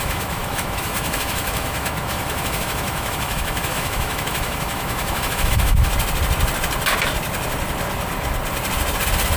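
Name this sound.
wind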